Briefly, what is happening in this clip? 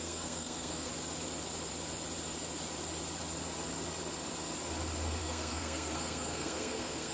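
Baker portable band sawmill running steadily while milling a cedar log, a constant mechanical drone with a low engine hum and a high hiss.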